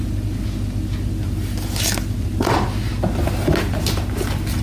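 Oracle cards being handled on a rug as cards are picked from a spread: a sharp tap about two and a half seconds in and a softer one about a second later, over a faint low room hum.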